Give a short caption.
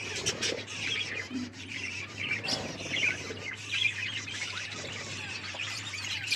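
A flock of budgerigars chattering without pause, a dense mix of warbles, chirps and squawks, with sharp clicks here and there.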